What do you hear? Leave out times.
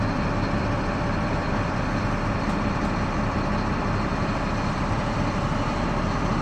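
Log loader's diesel engine running steadily while the hydraulic boom lifts the log grapple.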